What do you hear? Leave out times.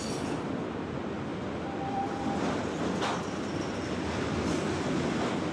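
Freight train cars rolling past: a steady rumble of steel wheels on rail, with a few sharp clanks along the way.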